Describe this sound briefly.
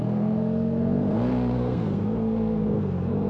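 Dirt bike engine running, heard from on board the moving bike, its pitch rising and falling as the rider opens and eases the throttle.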